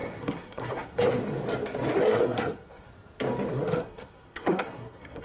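Computerised Pfaff sewing machine stitching through fabric in short runs, stopping and starting with brief pauses and a few clicks between.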